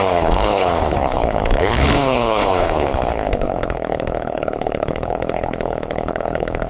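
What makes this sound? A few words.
chainsaw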